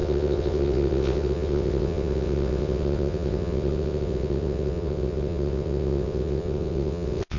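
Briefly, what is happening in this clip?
Nissan 300ZX's V6 being started through its new exhaust, heard at the tailpipes.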